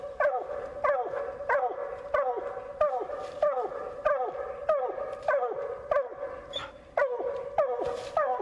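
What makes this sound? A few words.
dog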